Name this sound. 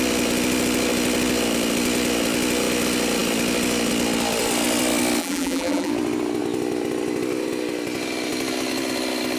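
chainsaw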